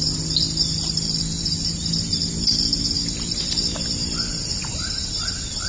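Steady, high-pitched chorus of insects (crickets or cicadas), with a run of about five short, evenly spaced calls near the end.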